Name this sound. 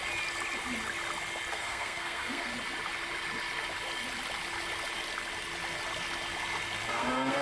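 cow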